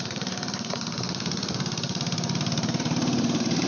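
Several go-kart engines running at speed, a rapid buzzing pulse that gets steadily louder as the karts come closer.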